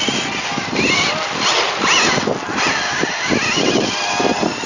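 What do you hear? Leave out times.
Electric Kyosho Ultima 2WD RC buggy driving on loose dirt.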